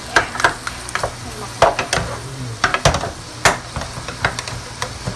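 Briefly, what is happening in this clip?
Ground beef browning in a large nonstick pot, sizzling.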